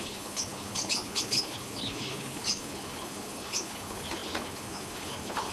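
A flock of caged budgerigars chirping and chattering, short high chirps scattered irregularly over a steady low hum.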